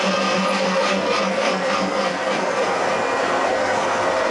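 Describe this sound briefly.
Horizontal milling machine running steadily, its spindle turning a boring bar that cuts inside the bore of a lathe drive mount.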